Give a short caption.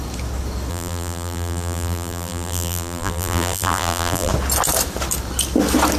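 Stacked glass and metal bangles clinking on the wrists as the hands work fabric and handle a pair of scissors: scattered light clicks and jingles.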